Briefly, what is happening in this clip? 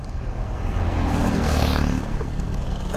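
Street traffic.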